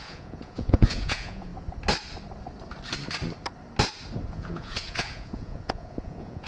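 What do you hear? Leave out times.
Spring-cocked airsoft pistol firing shot after shot.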